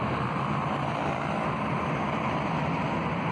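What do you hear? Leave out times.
A Boeing 747-400's four jet engines at takeoff power as the airliner climbs out and passes overhead: a loud, rushing roar.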